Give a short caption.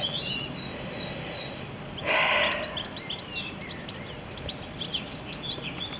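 Songbirds chirping and trilling in quick, high notes.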